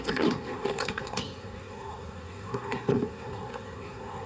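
A few sharp clicks and light clatters from hands and a screwdriver handling wiring and parts in an opened CRT television chassis. The clicks come in the first second and a half, with another short clatter about three seconds in.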